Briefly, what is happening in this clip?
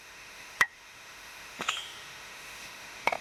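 Sharp metallic clinks and taps, metal striking metal with a short high ringing after each strike.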